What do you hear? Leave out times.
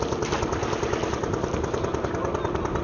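A boat's engine running steadily, a rapid even knocking that carries across the water.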